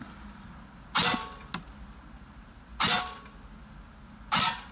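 Airsoft electric rifle (AEG) firing three single shots, each a sharp crack with a short metallic ring, about a second and a half to two seconds apart.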